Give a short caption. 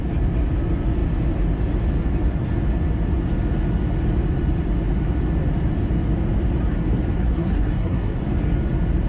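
Airbus A320 cabin noise heard from a window seat over the wing: steady low jet-engine and airflow rumble with faint steady whine tones above it, as the airliner descends for landing.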